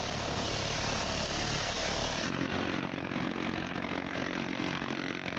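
Douglas AC-47 'Spooky' gunship: a steady, dense roar of its miniguns firing over the drone of its twin radial propeller engines, the engine drone coming up stronger about two seconds in.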